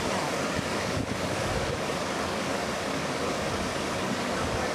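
Steady rushing of water, with wind buffeting the microphone.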